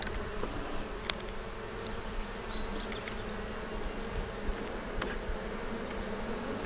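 Honey bees from an opened Layens hive buzzing in a steady hum, with two sharp faint clicks, about a second in and again past the middle.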